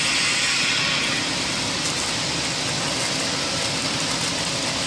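Steady running noise of a metal-fabrication factory hall's machinery: an even hiss with a faint hum underneath.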